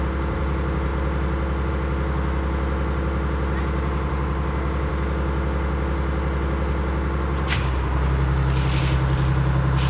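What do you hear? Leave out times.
Engine of an M677 tracked missile transport vehicle running steadily.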